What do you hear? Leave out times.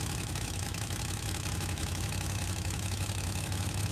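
Drag race cars' engines running loud and rough at the starting line.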